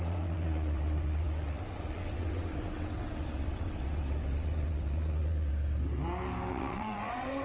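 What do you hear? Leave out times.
Engines of a Lamborghini Huracán Evo and a supercharged V8 Ram TRX pickup idling and revving.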